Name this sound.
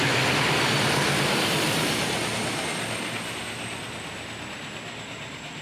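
diesel locomotive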